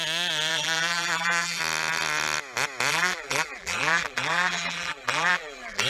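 Two-stroke chainsaw cutting into a log, running at one steady high speed for about two and a half seconds. After that, the engine speed rises and falls repeatedly, and it drops toward idle near the end.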